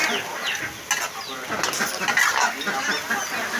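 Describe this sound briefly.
A spatula scraping and knocking against a wok as frog meat and long beans are stir-fried, with several sharp clacks of the spatula on the pan.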